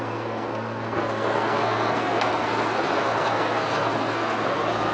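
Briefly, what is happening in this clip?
Claas Mercator 75 combine harvester running.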